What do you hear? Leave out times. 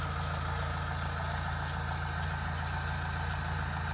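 Kubota DC-70 combine harvester's diesel engine running steadily with a deep, even hum.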